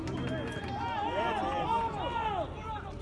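Several voices shouting over one another at an outdoor football match, rising about half a second in as play moves toward goal.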